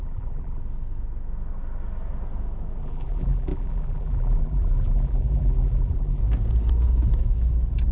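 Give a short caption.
Car driving, heard from inside the cabin.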